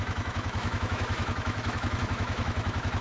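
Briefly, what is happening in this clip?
ATV engine running steadily at working speed while towing a ski-mounted trailer through snow.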